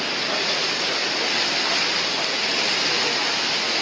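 Steady rush of wind and water passing a moving cruise boat, an even, unbroken noise.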